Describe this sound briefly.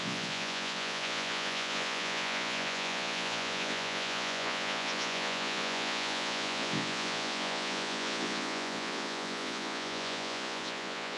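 Shallow mountain stream running over rocks, a steady, even rushing hiss.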